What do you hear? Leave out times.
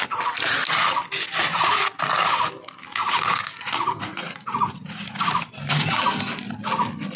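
Rice-husk potting mix being pushed and pressed by hand around an adenium seedling in a plastic grow bag: irregular dry rustling and crunching with small clicks and scrapes.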